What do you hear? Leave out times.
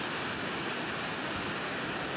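Steady rush of a rocky mountain stream cascading in small waterfalls over boulders, with a few brief low bumps of wind on the microphone.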